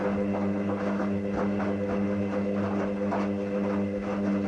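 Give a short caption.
Hoover Dynamic front-loading washing machine on a 60 °C wash: the drum motor hums steadily while the wet laundry tumbles with a patter of small knocks.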